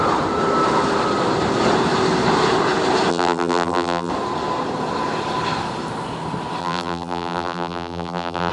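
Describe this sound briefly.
Airbus A330-200 jet airliner on final approach and passing overhead. Its engines give a steady rush with a whining tone that slides slowly down in pitch.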